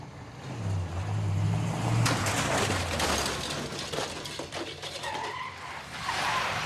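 Old pickup truck's engine running and revving as it pulls in. A louder noisy rush of tires skidding on gravel comes about a second in and lasts a couple of seconds.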